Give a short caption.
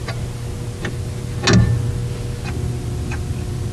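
A handful of light metallic clicks and knocks as the new control arm's outer ball joint is seated in the steering knuckle and its nut is started by hand.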